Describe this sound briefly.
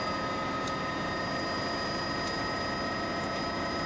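Helicopter turbine engine and rotor heard from inside the cabin: a loud, steady whine of several held tones over a constant rumble.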